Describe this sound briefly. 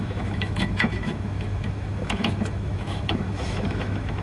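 Red plastic hose-clamp pliers being fitted and closed on a rubber fuel line: scattered clicks and knocks.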